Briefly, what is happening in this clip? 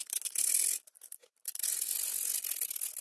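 Sandpaper rubbing back and forth over the rusty steel jaws of a pair of needle-nose pliers, sanding off the rust: a scratchy hiss broken by several brief gaps.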